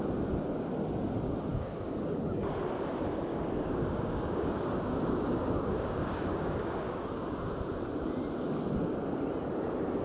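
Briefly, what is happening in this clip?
Steady rush of ocean surf breaking and washing up the sand at the shoreline, with wind noise on the microphone.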